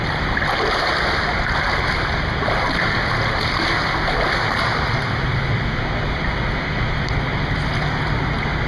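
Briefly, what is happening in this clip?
Pool water splashing and lapping as a swimmer strokes and kicks through it, with a few sharper splashes, over a steady low rumble.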